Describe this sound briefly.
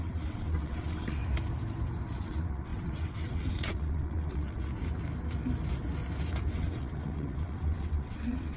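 Steady low rumble inside a car cabin.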